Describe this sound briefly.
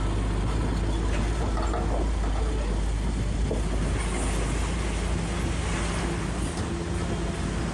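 Heavy earthmoving machinery at work: a diesel engine running steadily under load, with scattered clanks and knocks of steel and stone.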